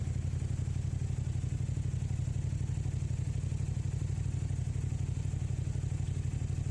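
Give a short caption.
Yamaha MT-07's 689 cc parallel-twin engine and exhaust, running loud and steady with its pitch holding level and no revving up or down.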